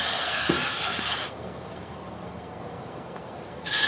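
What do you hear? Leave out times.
Garden hose spray nozzle spraying water in two bursts.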